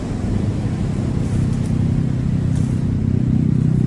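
Electric motor and gear drivetrain of a 1/10-scale RC crawler truck whining steadily as it drives, growing louder toward the end as it gets closer.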